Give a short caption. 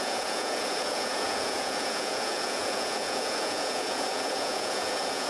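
Steady cabin noise from a C-141B Starlifter's four Pratt & Whitney TF33 turbofan engines and airflow, heard from inside the aircraft.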